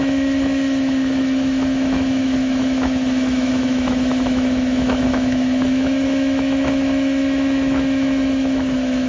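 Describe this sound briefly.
Johnson 88 SPL V4 two-stroke outboard motor running steadily at planing speed, its pitch shifting slightly up and down a few times, over the rush of water from the wake.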